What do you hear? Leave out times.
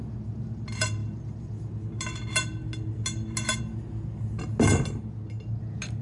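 Metalworking on galvanized steel conduit.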